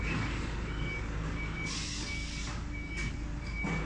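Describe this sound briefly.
Cement block-making plant machinery running with a steady low hum.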